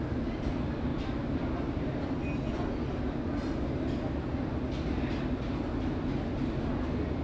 Kallang, Singapur, Lavender rd. - drone log 15/02/2013 lavender food square
food night marked, ventilation and atmosphere
(zoom h2, binaural)
Singapore, 15 February 2013